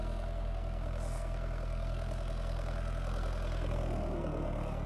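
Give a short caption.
Tractor engine running steadily.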